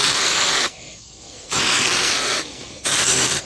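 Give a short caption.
Aerosol spray-paint can spraying in five bursts with short pauses between: the first very brief.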